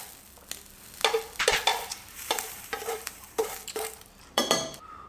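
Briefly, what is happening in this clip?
Beef rib-finger meat sizzling in a nonstick frying pan.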